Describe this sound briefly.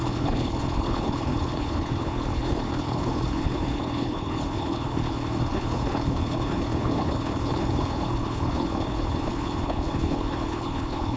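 1969 Triumph T120 Bonneville's 650 cc parallel-twin engine running under way.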